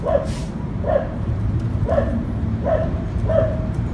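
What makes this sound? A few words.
dog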